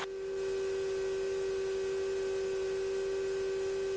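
Steady engine drone in the cabin of a taxiing Europa light aircraft: an unchanging hum held at one pitch with several fainter overtones above it, starting as a radio voice cuts off just after the start.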